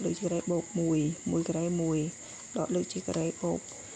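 A person talking in Khmer in short phrases while working through a calculation, over a steady high-pitched drone in the background.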